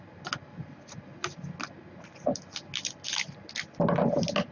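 Hockey trading cards being handled and flicked through by hand: a scatter of light clicks and snaps, then a louder burst of rustling and tapping about four seconds in.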